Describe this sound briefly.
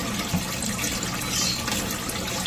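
Water trickling steadily in a turtle tank.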